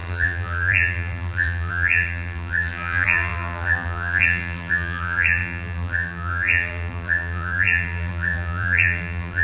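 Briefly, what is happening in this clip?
Eastern whip-poor-will singing.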